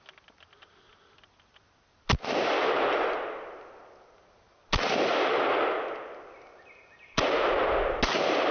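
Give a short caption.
AK-pattern rifle shots, each with a long echoing tail.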